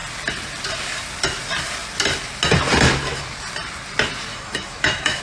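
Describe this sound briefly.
Chicken and melting butter sizzling in a stainless steel pot while a utensil stirs, scraping and clicking irregularly against the metal.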